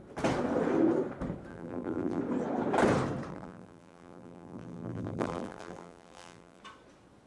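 Sliding door in a commuter-train carriage rumbling along its track and shutting with a sharp bang about three seconds in. A softer rattle follows a couple of seconds later.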